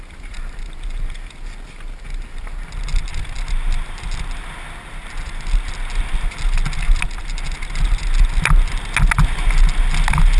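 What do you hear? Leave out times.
Trek Remedy 8 full-suspension mountain bike descending fast over gravel and dirt: a steady hiss of tyres on loose stones over a low rumble of wind on the microphone.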